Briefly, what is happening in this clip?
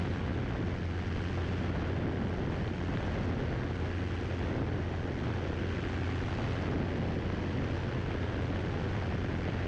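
Robinson R22 helicopter in steady flight, heard from on board: the engine and rotor make a constant low drone, unchanging throughout.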